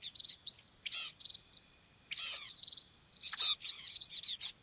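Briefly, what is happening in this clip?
Munias, small grass finches, chirping.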